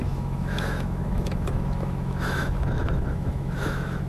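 A motorcycle engine idling steadily, with a few light clicks and knocks over it.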